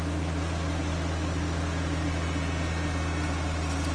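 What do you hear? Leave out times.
Compact diesel tractor engine running at a steady idle: an even, low hum that holds without change.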